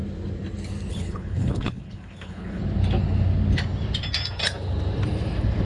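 An engine running steadily, with sharp metallic clinks and taps over it; it dips briefly about two seconds in and runs a little louder from about three seconds in.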